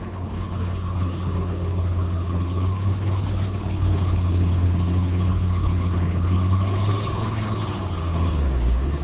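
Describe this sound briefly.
A steady engine idle at a low, even pitch.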